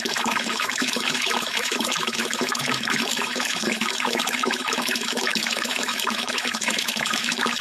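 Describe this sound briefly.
A steady stream of water pouring from a bamboo spout and splashing into a shallow pool.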